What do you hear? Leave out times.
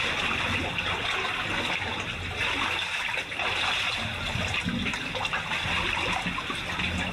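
Water splashing and sloshing around a caver wading through a flooded cave passage.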